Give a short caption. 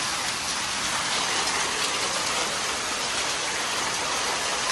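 Heavy rain pouring steadily onto rooftops: a dense, even hiss of downpour.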